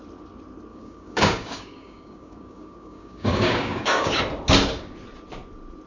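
A sharp knock about a second in as a foil-covered ceramic baking dish is set down on an electric coil stovetop. Then a run of clattering knocks in the second half as the oven door is pushed shut.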